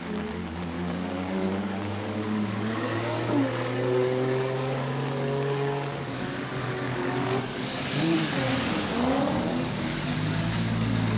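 Toyota GT86's swapped turbocharged 2JZ-GTE straight-six, running on low boost, revving up and down as the car drifts on a wet track, its pitch rising and falling. About seven and a half to eight and a half seconds in, a loud hissing rush rises over the engine. In the last couple of seconds the engine holds a steadier, lower note.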